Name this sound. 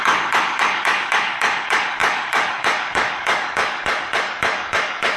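hammer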